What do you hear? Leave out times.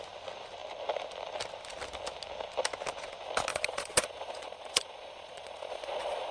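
Vintage FM/AM radio-cassette recorder hissing with static between stations, peppered with crackles and clicks.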